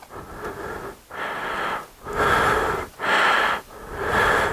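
A man breathing heavily close to the microphone, about one loud breath a second.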